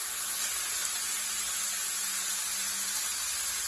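Diced squash, purslane and green beans sizzling steadily in a hot frying pan while being stirred with a wooden spoon.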